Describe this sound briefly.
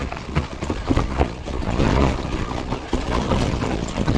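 Mountain bike rattling and clattering down a rocky trail, its tyres rolling through a thick layer of dry fallen leaves, with a rapid run of sharp knocks as it hits rocks.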